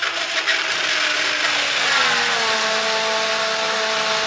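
Hand-held immersion blender running in a stainless steel bowl, whipping egg and olive oil into mayonnaise as it thickens. Its motor whine drops in pitch about two seconds in, then holds steady.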